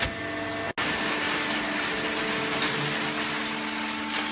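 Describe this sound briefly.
Hydraulic horizontal waste paper baler running.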